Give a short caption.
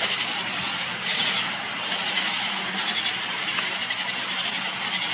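Chorus of night insects.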